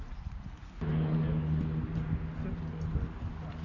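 A football placekick: the kicker's foot strikes the held ball with a sharp smack near the end, a second crack following close behind. Before it, a steady low hum runs from about a second in to about three seconds.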